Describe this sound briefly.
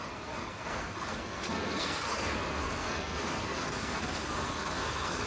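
Swaraj 960 FE tractor's diesel engine running steadily with a low rumble.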